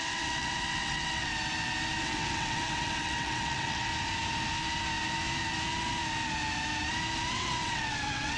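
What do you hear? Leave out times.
FPV quadcopter's brushless motors and propellers whining steadily in flight.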